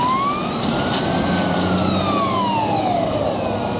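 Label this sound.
fire truck siren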